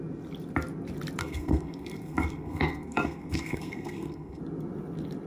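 Wooden spoon stirring raw shrimp in egg white in a glass mixing bowl: about eight irregular knocks of the spoon against the glass over three seconds, a few ringing briefly, with wet squishing of the shrimp.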